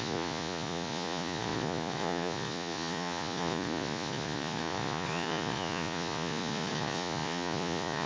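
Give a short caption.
Mil Mi-17 military helicopter hovering just above the ground, its turbine engines and main rotor making a steady, loud drone of several low tones over a rushing noise, as the downwash blows across the wet pitch.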